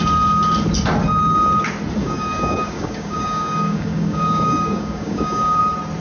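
A vehicle's reversing alarm beeping about once a second over the steady drone of a running engine.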